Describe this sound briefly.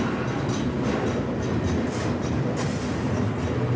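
Freight train's loaded centerbeam flatcars rolling past, with a steady rumble of wheels on rail and repeated clicks as the wheels cross rail joints.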